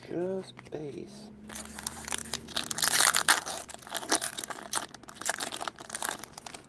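A foil trading-card pack being torn open and its wrapper crinkled by hand, in a dense run of crinkles and tears from about a second in until just before the end.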